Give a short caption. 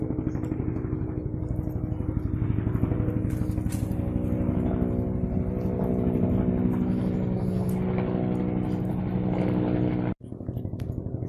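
Sheriff's helicopter flying overhead: a steady, fast pulsing rotor beat over a steady engine hum.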